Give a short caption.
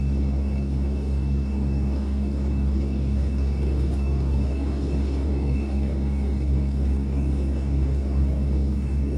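Steady drone of an aircraft's engines in flight soon after takeoff: a deep, unbroken hum with a faint high whine above it.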